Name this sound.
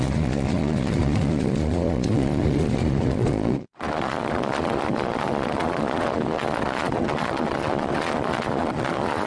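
train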